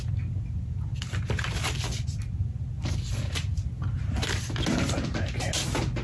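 Rustling and light knocks of LP record jackets and paper inner sleeves being handled and set down, with one louder knock about four and a half seconds in, over a steady low hum.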